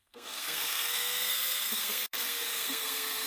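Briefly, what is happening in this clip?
A few light clicks and knocks.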